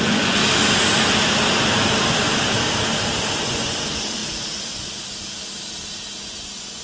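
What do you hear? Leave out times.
Cold-flow test of the Eridium nitrous oxide/ethanol liquid rocket engine.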